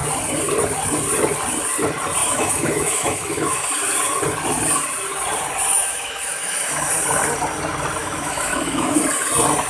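Miyako electric hand mixer running steadily, its twin beaters whipping a frothy ice-cream mixture in a plastic bowl, with a thin high motor whine over the whisking.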